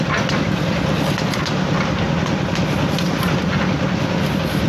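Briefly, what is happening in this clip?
Mason's trowel and a hoe scraping and scooping sand while levelling the bottom of a beam trench.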